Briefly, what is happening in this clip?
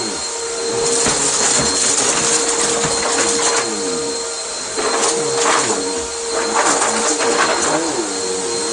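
Bissell upright vacuum running with a steady whine, its hum wavering as it is pushed back and forth over a rug. Bursts of crackling come as it sucks up scattered crunchy debris.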